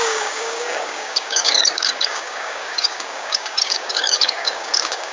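Small birds chirping sporadically, scattered short high chirps and ticks, with a soft whoosh dying away in the first second.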